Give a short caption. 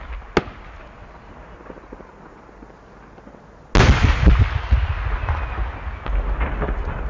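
A No. 10 (about 30 cm) aerial firework shell.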